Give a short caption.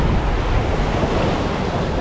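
Ocean swell washing and breaking against a rock ledge, with wind buffeting the microphone.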